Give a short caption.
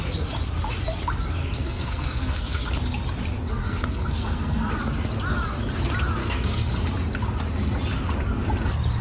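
Small birds chirping and calling many times over a steady low rumble of outdoor background noise.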